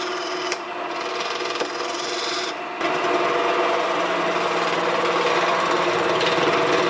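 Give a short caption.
A small lathe runs while a hand-held turning scraper cuts a spinning Delrin rod, peeling it into long stringy shavings.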